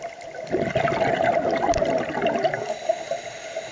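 Scuba regulator exhaust bubbles heard underwater: a loud rush of exhaled bubbles lasting about two seconds, with a single sharp click near its end, then a quieter spell.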